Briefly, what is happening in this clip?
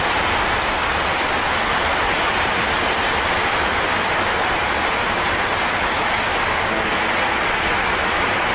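Heavy rain falling steadily in an even hiss.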